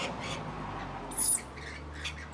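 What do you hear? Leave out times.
Parrots squawking: a rapid run of short, harsh calls, with a few longer rasping screeches among them.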